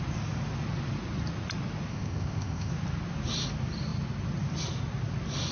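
Steady low outdoor rumble, with a sharp click about one and a half seconds in and three short high-pitched chirps near the end.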